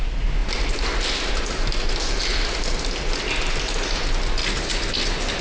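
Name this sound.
dripping water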